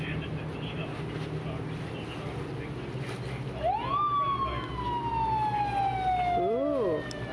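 Boat engine running steadily. About three and a half seconds in, a loud siren-like tone rises quickly and then slides slowly down in pitch for several seconds, with a short rise-and-fall near the end.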